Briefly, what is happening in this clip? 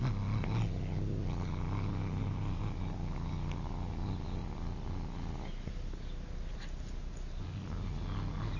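Domestic cat growling low and steadily in its throat while it gnaws and chews a dog's dental chew stick: a food-guarding growl over the stolen treat. The growl comes in long stretches, with the rasp of teeth on the chew running underneath.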